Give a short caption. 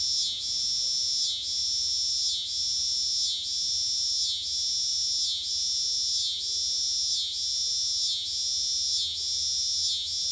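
Cicada singing.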